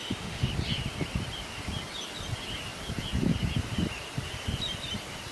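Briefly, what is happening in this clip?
A flock of wild cockatiels calling: a dense, continuous chatter of high chirping calls over a low, gusty, buffeting rumble.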